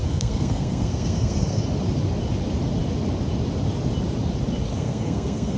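Steady low outdoor rumble, with one sharp click about half a second in and faint high chirps.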